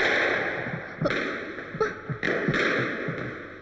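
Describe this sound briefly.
Squash ball being played.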